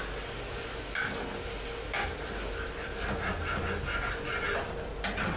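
A cooking utensil stirring food in a frying pan, with a few light taps and scrapes against the pan about a half, one and a half and four and a half seconds in.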